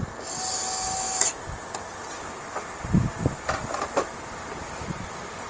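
A small electric screwdriver running for about a second as it drives a screw into the touchscreen's housing, a steady whir. Then a few knocks and clicks of the plastic unit being handled.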